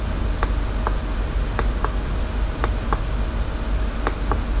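Computer mouse button clicking, mostly in pairs about a quarter second apart (press and release) as short marks are drawn, a handful of pairs over the few seconds, with a faint steady hum behind.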